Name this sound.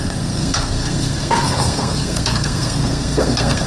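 frying meat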